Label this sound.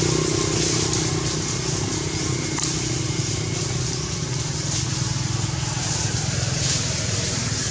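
engine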